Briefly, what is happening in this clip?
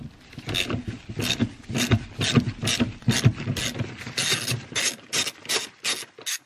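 Socket ratchet on a long extension clicking in quick, repeated strokes as it backs out a 14 mm front seat mounting bolt.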